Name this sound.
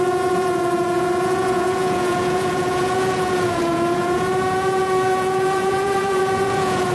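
drone motors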